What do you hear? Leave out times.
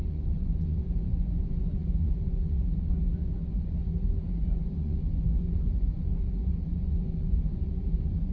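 Steady cabin rumble of an Airbus A320 taxiing, its engines at low power, with a constant low hum throughout.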